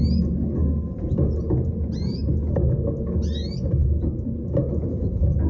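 Small cage finches chirping: short, high, sliding call notes about every two seconds, over a loud, steady low hum.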